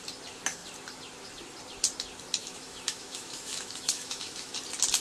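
Mustard seeds sizzling in hot oil in a steel wok, with scattered small pops and crackles over a faint steady hum.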